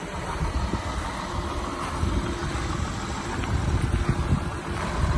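Porsche Macan S Diesel's 3.0-litre V6 diesel engine idling steadily, under a gusty low rumble.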